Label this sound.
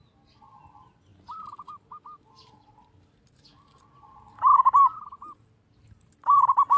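zebra dove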